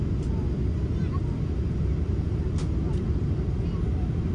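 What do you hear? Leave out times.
Steady cabin noise of a Boeing 787-8 Dreamliner in flight, from the airflow and its GEnx-1B engines, strongest in the low pitches and unchanging throughout.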